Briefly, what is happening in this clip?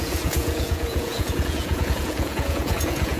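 Bajaj Pulsar 220F's single-cylinder engine running at low speed, with a rapid, even chugging of firing pulses, as the motorcycle rolls over a rough dirt trail.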